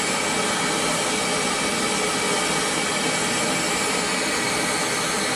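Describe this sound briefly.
Steady hiss of a noise test signal played through a Visaton BG20 full-range speaker, used to measure its frequency response live.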